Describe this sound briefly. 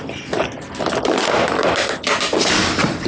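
Stanley hard plastic tool case being handled and opened: an irregular run of plastic clicks and knocks as the latches are worked and the case is tilted and set down on the bench, with short rustles between.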